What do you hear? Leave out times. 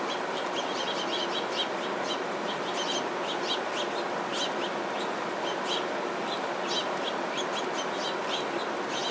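House finches chirping: many short, high chirps repeating all through, over a steady background hiss.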